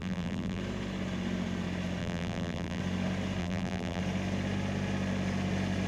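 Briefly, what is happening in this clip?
Kubota B7100 compact tractor's three-cylinder diesel engine running steadily under load, growing louder as the tractor drives up close.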